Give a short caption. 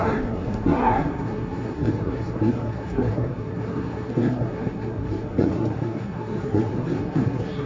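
Many boots marching in step on pavement, a dense, steady tramp from a large formation.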